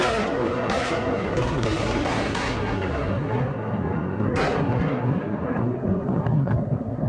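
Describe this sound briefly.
Battle sound of explosions and gunfire.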